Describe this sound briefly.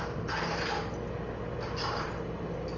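Kittens' paws patting and scuffing on a wet tile floor: a scatter of short, soft scuffs.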